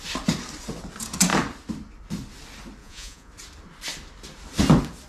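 Cardboard boxes being handled: carried, shifted and set down, with rustling and several knocks. The loudest is a thump about four and a half seconds in.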